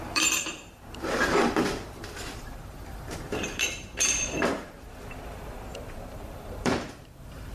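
Steel parts of a Toyota A340 automatic transmission's oil pump (pump gears and pump body halves) clinking and scraping against each other and the metal workbench as they are handled and fitted together: a few sharp metallic clinks, with a longer scrape around one and a half seconds in and a last clink about six and a half seconds in.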